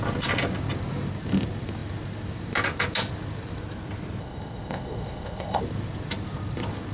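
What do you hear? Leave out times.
Glass side panel of a PC case being handled and fitted: scattered clicks and taps in a few short clusters, with the crinkle of its plastic protective film.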